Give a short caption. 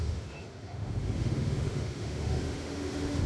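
Motor scooter being ridden slowly, heard from the rider's seat: a low, uneven rumble.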